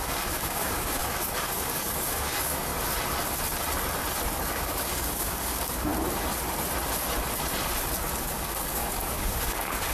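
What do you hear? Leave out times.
Panda Cuckoo Cuckoo firework fountain burning, its spray of sparks giving a steady crackling hiss like rain.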